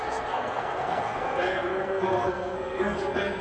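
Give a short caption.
Spectators' voices shouting and cheering at once in a large indoor fieldhouse, a steady din of overlapping voices urging the runners on in the closing laps of a race.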